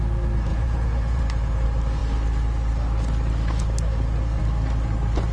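Tracked excavator's diesel engine idling steadily, with a few faint rustles and knocks from the vinyl barrier fabric being unfolded.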